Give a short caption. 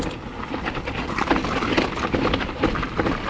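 Santa Cruz mountain bike clattering down a steep, rocky trail.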